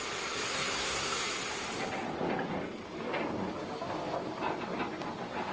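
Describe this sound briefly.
Small one-foot gauge steam locomotive hissing steam steadily, with a steady high tone running through the hiss.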